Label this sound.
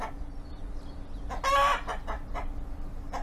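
rooster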